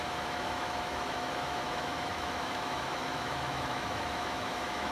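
Butler Elgamill bed milling machine running: a steady mechanical hum and hiss with a constant whine.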